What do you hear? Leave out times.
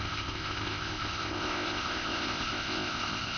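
Dirt bike engines running steadily at low trail speed, the pitch rising and falling a little with the throttle.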